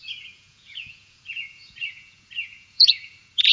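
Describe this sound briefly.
Birds calling in three stretches. First, songbird calls over a steady high ringing drone.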